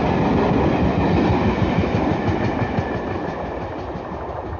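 Railway passenger coaches rolling past, their wheels clicking over the rail joints, the rumble fading away as the last coach goes by and the train draws off.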